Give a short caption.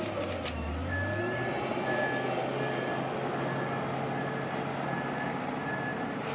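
BearCat chip spreader's diesel engine running steadily as the machine works along the road.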